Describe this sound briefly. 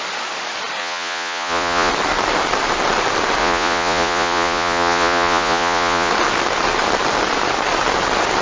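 Rain falling steadily, a dense patter with no distinct tones.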